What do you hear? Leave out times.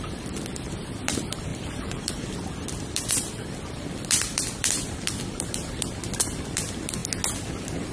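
Campfire crackling, with irregular sharp pops throughout.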